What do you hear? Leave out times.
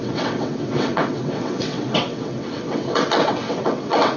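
Irregular knocks and clicks of a metal wall-heater mounting bracket and a spirit level being handled and set against a wall.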